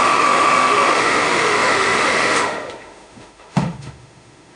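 A small electric blower motor running with a steady whine over a rush of air, switched off a little over halfway through and winding down. A single knock follows about a second later.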